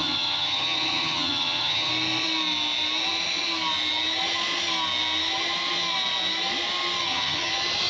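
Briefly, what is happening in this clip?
Electric motor of an HDPE butt-fusion machine, most likely the facing tool planing the pipe ends, running continuously with a loud whine.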